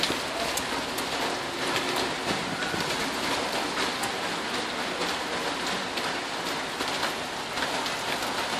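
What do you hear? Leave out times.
Hail and rain pelting the ground and paving: a steady hiss of falling rain dotted with many sharp ticks of hailstones striking.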